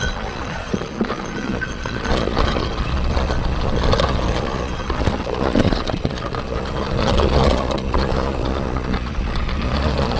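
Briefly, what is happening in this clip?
Mountain bike riding down a dirt forest trail: a steady low rumble of wind and tyres on the camera microphone, with the bike's chain and frame knocking and rattling over bumps, which the rider says is so rattly that a chain link should come out.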